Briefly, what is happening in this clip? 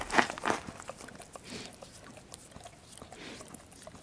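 Pit bull licking and slurping at a squeezed foil food pouch held to its mouth: a scatter of short clicky mouth sounds.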